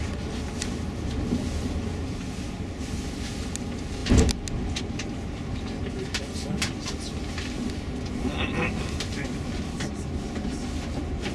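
Tour coach driving slowly, heard from inside the cabin: a steady low engine and road rumble with frequent light clicks and rattles, and a louder knock about four seconds in.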